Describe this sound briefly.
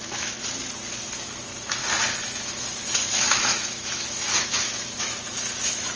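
Plastic packaging rustling and crinkling in irregular bursts as it is handled.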